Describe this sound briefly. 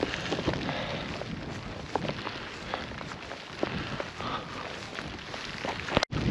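Wind rushing over the microphone in a steady haze of noise.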